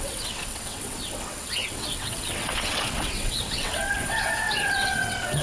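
A rooster crowing: one long held call starting about four seconds in, dipping slightly at its end, with faint short chirps and clicks scattered around it.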